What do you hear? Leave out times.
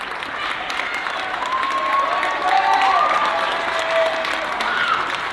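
Concert audience applauding.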